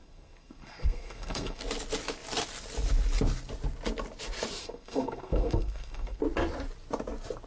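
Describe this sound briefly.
Hands unsealing and opening Panini Immaculate Football card boxes: cardboard lids and inner trays knocking and sliding, and plastic wrapping crinkling and tearing, in an irregular run of clicks, taps and rustles.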